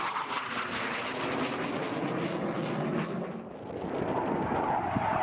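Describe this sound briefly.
Jet engine of a straight-winged military jet with wingtip tanks flying a display pass: a loud rush with a high whine.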